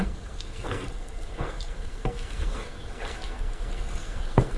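A flat spatula stirring and scraping a thick onion masala with whole boiled eggs in a non-stick kadai. Irregular short clicks and scrapes of the spatula against the pan sound over a faint sizzle.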